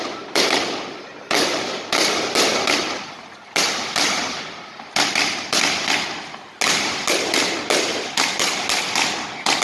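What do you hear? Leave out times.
Aerial fireworks display: shells bursting in quick, irregular succession, sharp bangs often coming two or three together, each dying away in a short echo.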